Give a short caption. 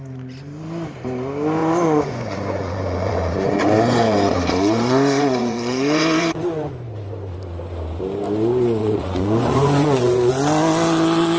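Rally UTVs on a gravel stage, their engines revving up and down over and over as the drivers come on and off the throttle while approaching and passing.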